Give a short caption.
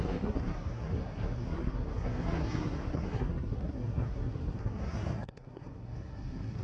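ATV engine running under heavy wind noise on the microphone.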